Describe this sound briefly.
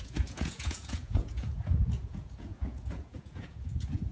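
A horse's hooves thudding on deep arena sand as it canters, in an uneven run of dull low beats.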